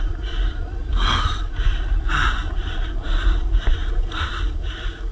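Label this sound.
breathing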